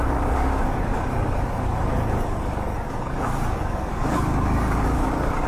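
Yamaha R15M motorcycle on the move: a steady rush of wind and road noise on the rider's mic, with the 155 cc single-cylinder engine running underneath.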